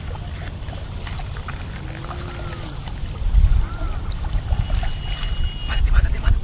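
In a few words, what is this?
wind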